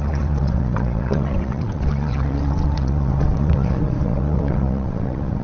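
Boat motor running at low speed, a steady low hum whose pitch steps up and down a few times.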